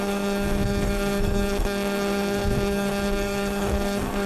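Steady electrical hum: a constant drone with many evenly spaced overtones, over a faint hiss.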